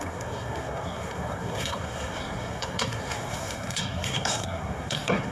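Scattered light clicks and taps, about six in all and mostly in the second half, from handling around the rear drum brake, over a steady low background hum.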